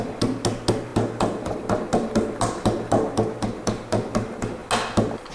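A quick, even series of sharp clicks or knocks, about four a second, with one louder knock near the end.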